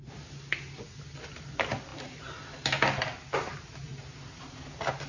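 A few light knocks and clicks of handling as a small handheld whiteboard is lowered and put down, over a low steady hum.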